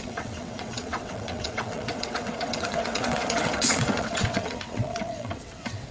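Small irrigation water-pump engine clattering with rapid metallic clicks as it is worked by hand. The clatter builds to a loud knock about three and a half seconds in, then eases off.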